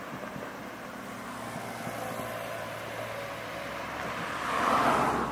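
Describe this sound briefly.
Steady outdoor background noise with a vehicle passing.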